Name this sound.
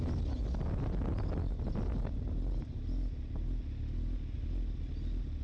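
engine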